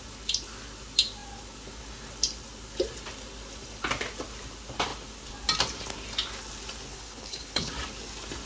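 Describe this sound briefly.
Pholourie batter frying in a large pot of hot oil: a faint steady sizzle, with scattered light clicks and taps as pieces of batter go in and a spatula stirs against the pot.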